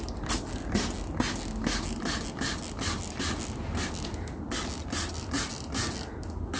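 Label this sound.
spray bottle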